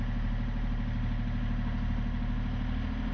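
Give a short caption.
Sailing yacht's engine running steadily while motoring in a calm. Its pitch steps to a new level a few times.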